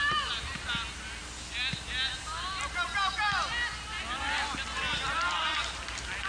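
Distant shouts and calls of voices across a soccer field during play, many overlapping, over a steady low hum.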